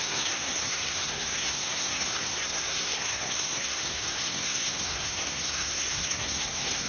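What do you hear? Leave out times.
Heavy rain mixed with small hail coming down on a wooden deck and lawn, as a steady, dense downpour.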